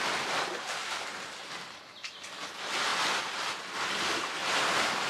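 A large black plastic sheet rustling and crinkling as it is gathered up and folded, in swelling waves of hiss, with a sharper crackle near the end.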